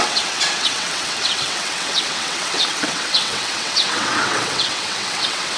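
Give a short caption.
Steady rushing background noise.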